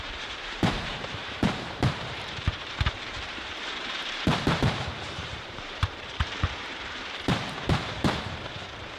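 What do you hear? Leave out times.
Aerial firework shells bursting in quick, irregular succession.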